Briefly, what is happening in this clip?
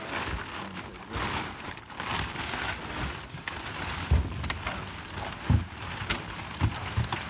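Green plastic tarp rustling and crinkling as it is hauled and bunched over a load of dry leaves and brush.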